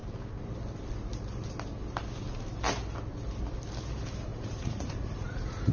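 Scissors snipping and plastic packaging wrap crinkling as a parcel is cut open: scattered sharp clicks and rustles, the loudest about three seconds in.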